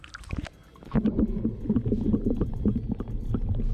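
A camera going into the water with a short splash, then a muffled underwater rumble with crackles and clicks from about a second in.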